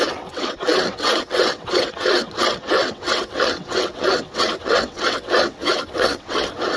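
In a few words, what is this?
hand saw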